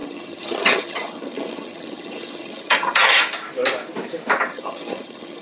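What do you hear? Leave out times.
Cutlery clinking and scraping against ceramic plates as several people eat, in scattered short clicks.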